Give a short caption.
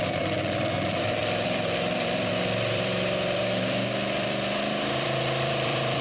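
Supercharged engine of a mini pulling tractor running steadily at the line.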